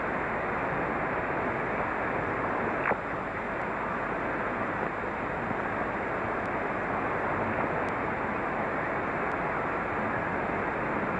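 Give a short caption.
Steady radio static hiss from an HF transceiver receiving on the 11-metre band, an open channel with no voice coming through.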